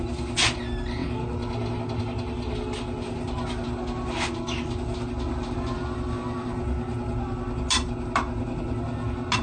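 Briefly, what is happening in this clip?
A cooking utensil clinking and knocking against a metal pan several times while food is stirred, over a steady low hum.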